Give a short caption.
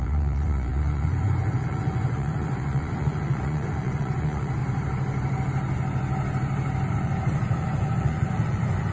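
1979 Corvette's L82 350 V8 idling through its dual exhaust, a steady low engine note.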